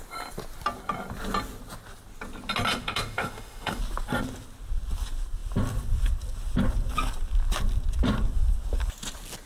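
Irregular metallic clinks and knocks of a long wrench and socket working a seized precombustion chamber back and forth in the threads of a Caterpillar D2 diesel cylinder head. A low rumble runs under the knocks from about three and a half seconds in until about nine.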